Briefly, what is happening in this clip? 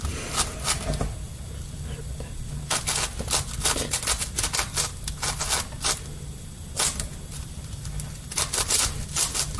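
Plastic 7x7 Rubik's cube being turned quickly by hand during a solve: irregular runs of sharp clicking and clacking as the layers snap round, with short pauses between runs.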